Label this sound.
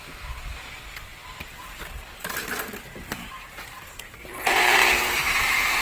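rotary polisher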